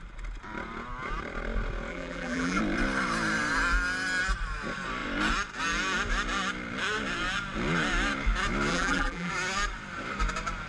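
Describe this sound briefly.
Honda CRF250 four-stroke single-cylinder motocross bike engine, revving up and dropping back over and over as it accelerates and shifts around a dirt track, with wind buffeting the microphone.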